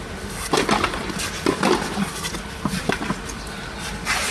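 Tennis ball knocking on an artificial-grass court, five or so sharp, irregular thuds, as a player bounces the ball between points.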